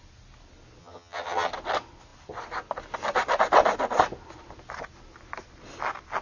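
Small hand distressing tool scraping along the edge of a sheet of cardstock in quick repeated strokes, roughing up the straight cut edge. It comes in three short bouts, the longest in the middle.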